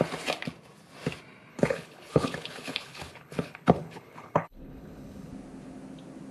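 Wooden spoon stirring and scraping a dry, crumbly chickpea-flour, sugar and nut mixture in a stainless steel bowl: irregular scrapes and knocks against the metal. About four and a half seconds in it stops suddenly, leaving a steady low hum.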